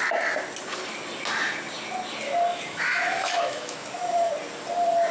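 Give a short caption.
A spoon scraping mango pulp off a plate into a steel mixer jar, with sharp clinks of metal on metal.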